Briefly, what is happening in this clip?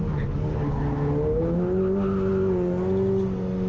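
Opel Astra GSI race car's engine heard from inside the stripped, roll-caged cabin, driven hard round a track.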